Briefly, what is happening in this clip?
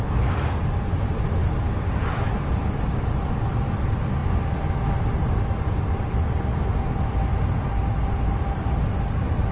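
Truck engine and road noise while driving: a steady low rumble with a faint steady whine over it, broken by a few brief knocks or rattles.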